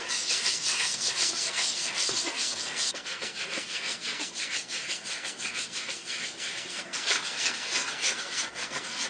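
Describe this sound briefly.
Small wooden-handled dauber brush scrubbing cordovan cream into a cordovan leather shoe, a rapid bristly rubbing in quick back-and-forth strokes.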